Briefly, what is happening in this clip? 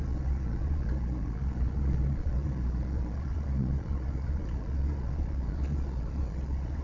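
Steady low rumble of wind buffeting the microphone as a thunderstorm approaches, swelling slightly now and then.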